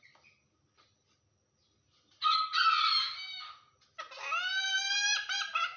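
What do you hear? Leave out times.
Domestic hen's loud 'ngekek' cackle, which the keeper takes for a hen calling a rooster.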